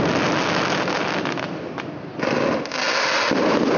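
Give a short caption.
Aerial firework shells bursting.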